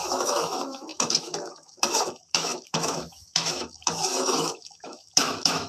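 A metal ladle scooping and pouring thin sambar in a large metal pan, in a string of short splashes and scrapes against the pan about every half second.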